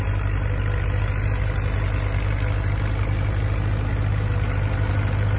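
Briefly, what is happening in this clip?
Linn tractor's engine running steadily as it tows the caboose over snow, growing gradually louder as the tractor approaches.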